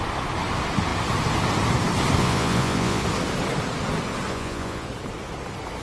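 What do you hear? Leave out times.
Ocean surf.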